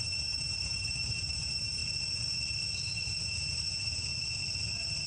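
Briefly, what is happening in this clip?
Insects droning steadily in a continuous high-pitched chorus of several even tones that never break, over a low rumble.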